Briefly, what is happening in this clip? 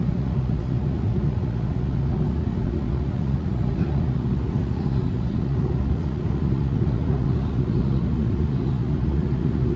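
Inside a moving Sydney electric suburban train: a steady running rumble of wheels on the track with a faint even hum.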